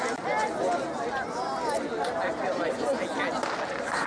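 Spectators talking and chattering, then a single sharp crack from a starter's pistol near the end, the loudest sound here, starting a 100 m heat.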